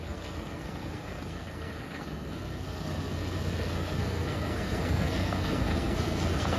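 Hyundai Creta SUV's engine running at low speed as the car pulls slowly out, a steady low hum that grows a little louder about halfway through.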